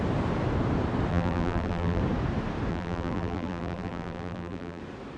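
Wind buffeting the microphone: a steady low rumble that eases off over the last couple of seconds.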